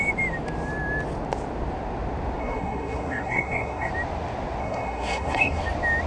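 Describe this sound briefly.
A person whistling a slow tune of held notes that step up and down in pitch, over a steady low background rumble.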